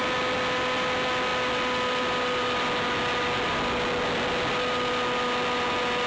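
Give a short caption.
Small aircraft's motor and propeller running steadily at near-constant pitch, heard loud and overdriven through a camera mounted on the plane, with wind rush.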